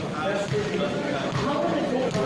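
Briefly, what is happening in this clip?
Volleyballs being struck and bouncing on a hard sports-hall floor: irregular sharp slaps and thuds in a large indoor hall, over players' voices calling and chatting.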